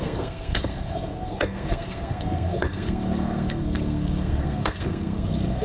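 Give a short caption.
Heavy cleaver chopping raw goat meat on a wooden stump block.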